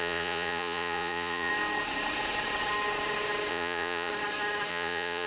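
Small CNC router spindle running as it cuts circular grooves into a wooden board: a faint, steady hum with several high steady tones and no knocks or changes.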